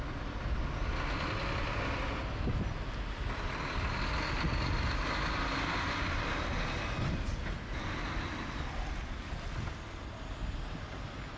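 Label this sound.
semi-truck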